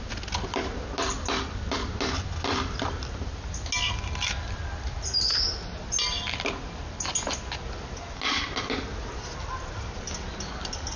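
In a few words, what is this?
water pouring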